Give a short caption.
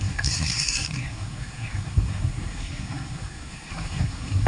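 Sea kayak on the water: a steady low rumble of water and wind against the hull and microphone.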